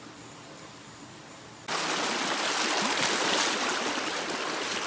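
Forest stream running, a loud steady rush of water that cuts in suddenly about two seconds in. Before it there is faint night-forest ambience with a thin, steady, high insect tone.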